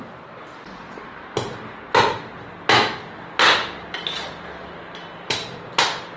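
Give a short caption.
Hatchet chopping kindling on a wooden block: two runs of sharp strikes, about four each.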